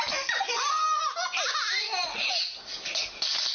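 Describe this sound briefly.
A baby laughing hard.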